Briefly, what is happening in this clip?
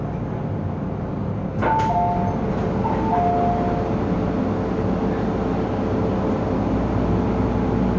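MTR M-Train running in the tunnel, heard from inside the car: a steady rumble as it slows into the station.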